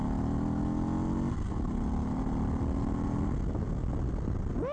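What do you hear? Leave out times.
Stage 2 Indian Thunderstroke 116 V-twin on an Indian Chief Bobber Dark Horse, with aftermarket pipes, cams and intake, accelerating hard from a standstill.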